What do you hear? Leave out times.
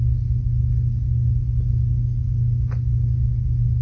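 A steady low hum throughout, with faint soft rustles and small ticks of newborn kittens squirming and pawing at each other on a fleece blanket.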